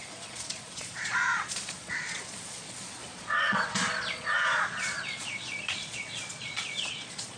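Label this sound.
crow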